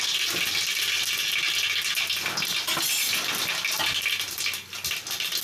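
Mustard seeds spluttering and sizzling in hot oil in an aluminium pressure cooker, a dense fast crackle that dies down near the end.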